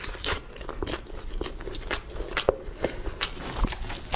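Close-miked chewing of a soft steamed bun: wet mouth clicks and smacks in a chewing rhythm of about two to three a second.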